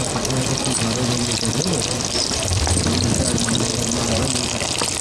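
Gram-flour battered prawn pakodas deep-frying in hot oil, a steady sizzle full of fine crackling, with a few light clicks of the slotted spoon against the pan.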